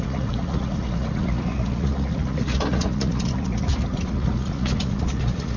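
Boat motor running steadily, with a few sharp clicks and knocks about two and a half to three and a half seconds in.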